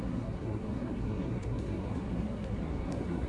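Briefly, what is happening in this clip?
Steady in-cabin noise of an Airbus A321neo airliner on its descent: an even rumble of engines and airflow.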